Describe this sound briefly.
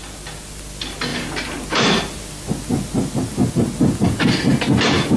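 Steam locomotive working hard up a steep incline.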